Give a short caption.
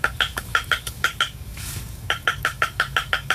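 Cleaver chopping rapidly on a round wooden chopping block, mincing meat, in runs of quick, evenly spaced strikes with short pauses between.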